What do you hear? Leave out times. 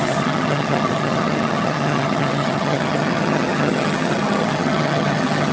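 Steady drone of a car heard from inside the cabin: engine and road noise, even throughout.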